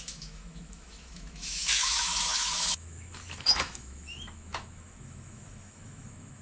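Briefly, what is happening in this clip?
Handheld shower head spraying water.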